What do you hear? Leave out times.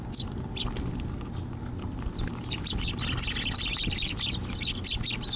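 A flock of Eurasian tree sparrows chirping.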